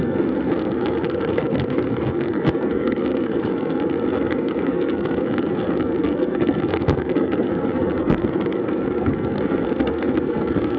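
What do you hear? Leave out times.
Steady rushing wind and tyre noise on a camera riding along on a road bicycle, with a few sharp clicks scattered through.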